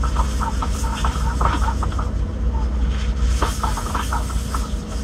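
Paper towel wiping grease out of a skillet, with light scratching and rustling in short irregular strokes. A steady low hum runs underneath.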